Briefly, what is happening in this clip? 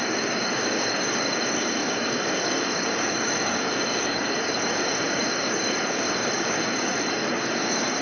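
Steady chorus of crickets, a continuous high trill, over a constant even rushing noise.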